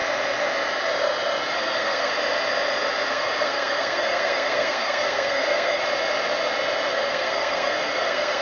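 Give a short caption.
Craft embossing heat tool blowing steadily, a hair-dryer-like rush with a constant hum, as it melts silver embossing powder on a stamped card.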